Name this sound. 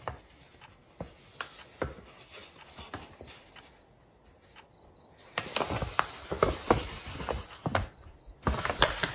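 paper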